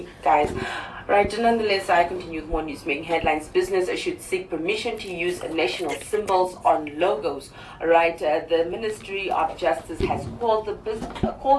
students recording at NUST Radio station studios, ZOOM H2n